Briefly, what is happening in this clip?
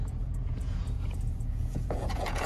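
BMW X3 engine idling with a steady low rumble, stuttering and skipping: the owner links this to a camshaft timing over-retarded bank one code. Scattered clicks and light rattling come from handling near the footwell.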